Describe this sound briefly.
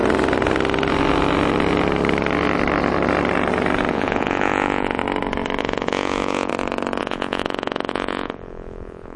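Pre-war motorcycle engine running hard at high revs, its pitch wavering and dipping slightly.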